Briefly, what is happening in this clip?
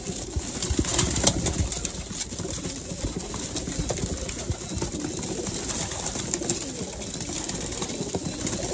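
A flock of racing pigeons cooing continuously while they peck grain from a hand, with many short sharp taps scattered through the cooing.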